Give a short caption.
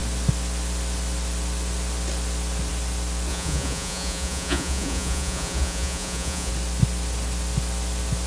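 Steady electrical mains hum from the sound system.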